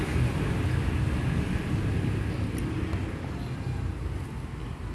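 A low, steady mechanical rumble that slowly fades, with a couple of faint clicks about three seconds in.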